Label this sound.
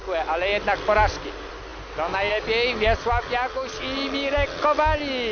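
speedway motorcycle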